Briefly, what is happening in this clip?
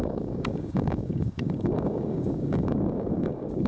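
Footsteps wading through tall dry grass and weeds: a continuous rustling and swishing of stalks, broken by short crunching snaps.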